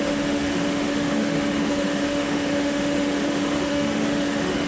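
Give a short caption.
Variable frequency drives in an electrical cabinet running: a steady electrical hum with a higher tone above it, over the even whoosh of cooling fans, unchanging throughout.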